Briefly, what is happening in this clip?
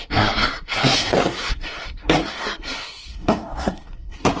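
Cardboard box being handled and opened on a workbench: a run of thuds, knocks and rustling, scraping cardboard.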